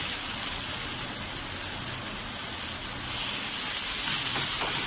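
Sliced onions sizzling in hot oil in a frying pan as a spatula stirs them. The hiss is steady, dips for a couple of seconds and picks up again.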